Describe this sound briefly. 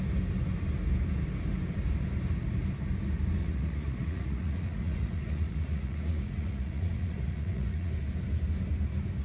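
Freight train of covered hopper cars rolling past, a steady low rumble of steel wheels on the rails, heard from inside a car.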